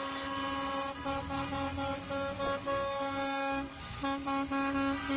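School bus horns honking in long held blasts with brief breaks, dropping back for about a second past the middle, over a low rumble of traffic.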